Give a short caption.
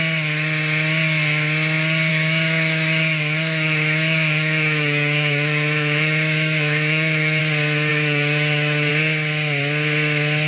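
Petrol chainsaw running at high revs, cutting through a log.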